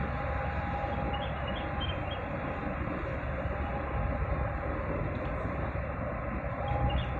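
Steady rumble and rushing noise of the cruise ship Explorer Dream passing close by under way, with a faint steady hum that fades in and out.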